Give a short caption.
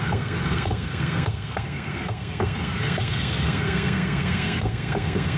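Heavy meat cleaver chopping raw chicken on a thick wooden chopping block: sharp chop after chop, over a steady low background rumble.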